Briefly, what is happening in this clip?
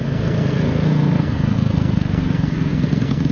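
Motorcycles and cars crossing with their engines running.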